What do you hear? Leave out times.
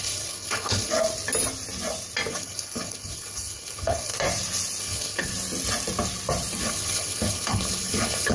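Chopped onions and garlic sizzling in oil in a non-stick pot while a wooden spatula stirs them.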